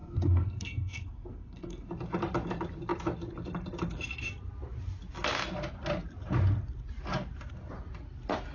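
Metal parts and tools clinking and knocking as the inside of a laminating machine is taken apart by hand: an uneven run of sharp clicks, with a few louder knocks near the middle and end.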